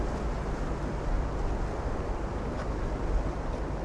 castrop-rauxel-henrichenburg - schiff auf dem rhein-herne-kanal
schiff auf dem rhein-herne-kanal
Castrop-Rauxel, Germany, December 2009